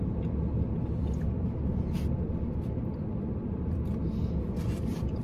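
Steady low rumble of a car idling, heard inside the cabin, with a few faint clicks of utensils.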